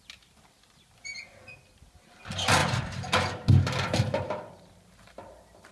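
Crutches dropped into a plastic wheelie bin: a clattering run of knocks and rattles lasting about two seconds, with one heavy thump in the middle. A few faint steps on gravel come before it.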